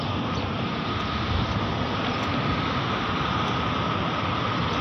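Steady road traffic noise from passing cars on a multi-lane road, with wind rumbling on the microphone.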